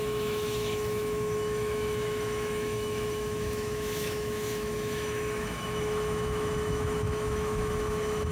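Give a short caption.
Cordless bee vacuum (Everything Bee Vac) running steadily with a constant one-pitch motor hum while its hose sucks honey bees off a metal grille. Brief louder rushes of noise come now and then as the nozzle takes in bees.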